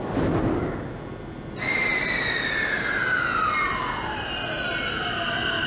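JR East E233-7000 series electric train pulling away from the platform. A short burst of air hiss comes about half a second in. Just under two seconds in, the traction inverter whine starts abruptly, with several tones gliding down and up as the train picks up speed.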